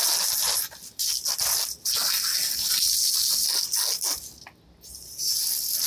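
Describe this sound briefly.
Garden hose spray nozzle hissing as it jets water onto plastic patio chairs.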